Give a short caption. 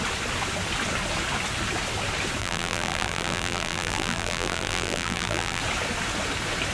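Steady rushing, hissing water sound that holds unchanged throughout.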